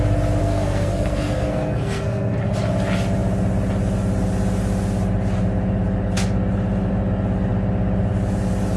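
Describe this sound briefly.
Steady drone of the pump machine that feeds the lightweight concrete fill through the hose, running without a break, with a few faint sharp clicks.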